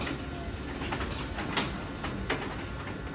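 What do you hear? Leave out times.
Garment workshop ambience: a steady low hum with irregular short clicks and taps scattered through it.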